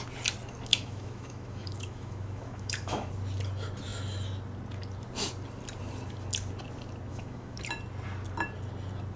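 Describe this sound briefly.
A person chewing and biting a mouthful of food close to the microphone, with scattered sharp wet mouth clicks. A steady low hum runs underneath.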